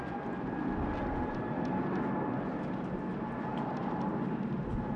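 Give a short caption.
Airbus A320neo jet engines running as the airliner rolls along the runway.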